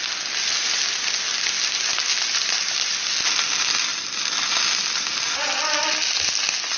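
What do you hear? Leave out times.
Ribeye steak searing in oil in a hot frying pan.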